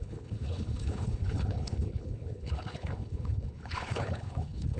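Shallow water trickling and sloshing around a person wading in flooded paddy, with a couple of louder swishes near the end, over a steady low rumble of wind on the microphone.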